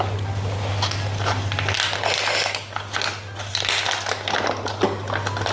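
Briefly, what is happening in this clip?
Foil food pouch crinkling in irregular crackles as it is squeezed and shaken empty, tipping vegetables from a self-heating hot pot kit into a plastic pot.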